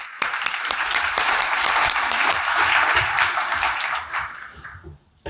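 Audience applauding: sharp separate claps that thicken into a full round of applause, which fades out about four and a half seconds in.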